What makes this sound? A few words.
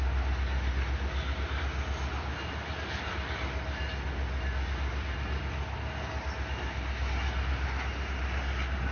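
freight train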